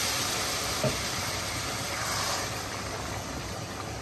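Hot water from a kettle pouring into a hot pot of spiced rice and vegetables, hissing and sizzling as it hits the pan, the hiss gradually dying down. A light tap about half a second in.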